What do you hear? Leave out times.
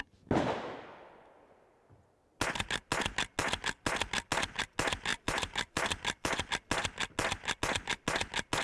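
Henry Pump Action Octagon .22 rimfire rifle fired rapidly.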